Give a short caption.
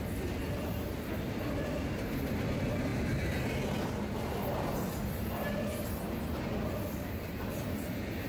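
Double-stack container well cars of a freight train rolling past at close range: a steady, loud rumble of steel wheels on the rails.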